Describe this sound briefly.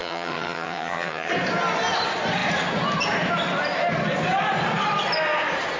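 Basketballs dribbling on a gym floor, with many short bounces amid players' voices calling out during a team drill.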